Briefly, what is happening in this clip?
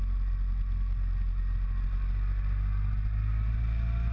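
Kawasaki W650 air-cooled parallel-twin engine running steadily while riding.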